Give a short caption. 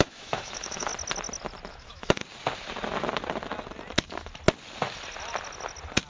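Aerial fireworks and firecrackers going off in quick, irregular succession.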